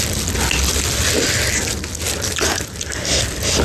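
Close-up eating sounds: biting and chewing saucy hot chicken wings, with soft crunches and scattered small wet clicks.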